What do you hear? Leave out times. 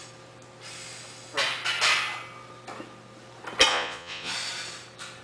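Loaded axle bar being cleaned: short, hard breaths while setting over the bar.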